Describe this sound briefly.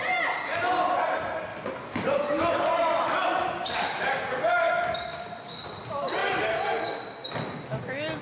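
A basketball bouncing on a hardwood gym floor, with many overlapping voices of players, coaches and onlookers calling out, echoing around a large gym.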